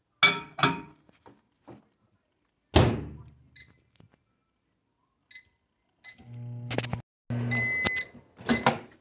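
Microwave oven in use: a glass plate clatters onto the turntable, the door shuts with a thud, then a few light clicks. The oven hums for about two seconds, beeps near the end of its cycle, and the door is knocked open.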